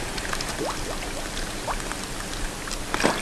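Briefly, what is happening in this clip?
Shallow water sloshing and trickling around a floating carp sling as a large common carp is released.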